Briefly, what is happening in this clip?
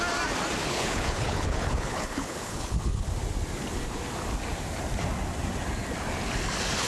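Small waves breaking and washing up a sandy beach, a steady surf, with wind buffeting the microphone in gusts.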